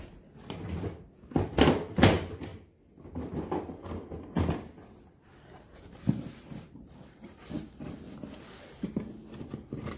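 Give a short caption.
Ryobi LINK hard-plastic tool boxes knocking, clicking and thunking as they are handled.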